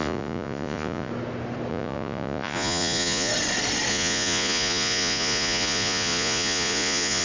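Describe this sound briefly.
Stainless steel food-industry band saw (Marel / AEW Delford) running with a steady hum, with a couple of knocks as onions are set on its table.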